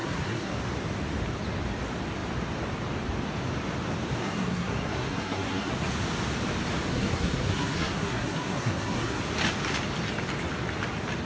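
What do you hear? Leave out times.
Ocean surf breaking and washing up the beach: a steady, unbroken rush of waves.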